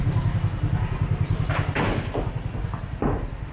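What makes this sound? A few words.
engine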